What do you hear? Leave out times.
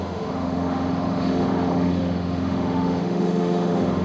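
A steady engine hum made of several held low tones that shift slightly in pitch, like an idling motor.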